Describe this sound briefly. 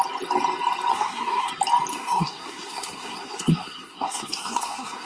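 Bathroom faucet running into a sink, with scattered splashes and drips as a face is rinsed.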